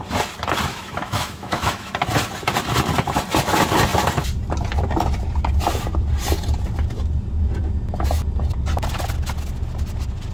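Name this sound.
food handling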